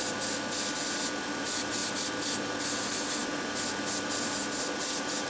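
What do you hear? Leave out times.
Paint spraying onto small diecast model car parts in many short hissing bursts, over the steady hum of a motor.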